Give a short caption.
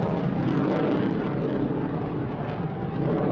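F-15 Eagle fighter's twin turbofan engines heard through a display pass.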